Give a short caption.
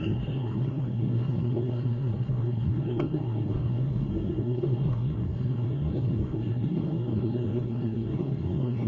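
Speed boat engine running steadily and low-pitched.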